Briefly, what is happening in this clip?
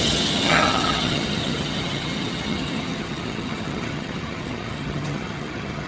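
Hand work down in a truck's engine bay.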